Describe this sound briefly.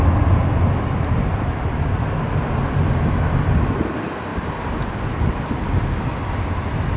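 Airbus A320's twin jet engines at takeoff thrust: a steady roar with a deep rumble that swells and ebbs as the airliner lifts off and climbs away.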